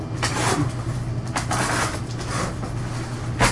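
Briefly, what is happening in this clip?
A cardboard shipping box being opened by hand: tape pulling off and cardboard flaps tearing and scraping in a string of short rips and rustles, over a steady low hum.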